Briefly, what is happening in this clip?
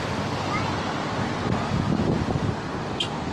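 Vehicles driving slowly past close by in heavy traffic, a steady rush of engines and tyres, with wind on the microphone.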